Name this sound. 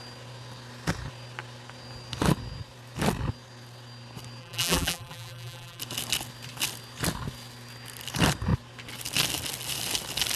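vacuum cleaner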